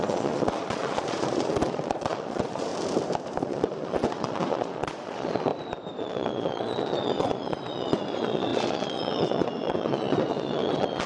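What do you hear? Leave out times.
Many fireworks going off at once: a dense, continuous crackle with frequent sharp bangs, and short whistles that fall in pitch, heard several times in clusters.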